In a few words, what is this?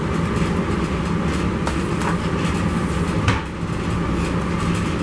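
mechanical noise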